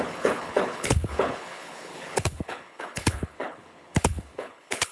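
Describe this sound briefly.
Pneumatic nail gun driving nails into wooden boards.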